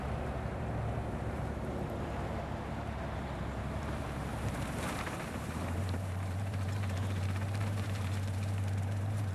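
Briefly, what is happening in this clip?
Railway rotary snow blower running on diesel power through hard-packed snow: a steady deep engine drone under a rush of blown snow.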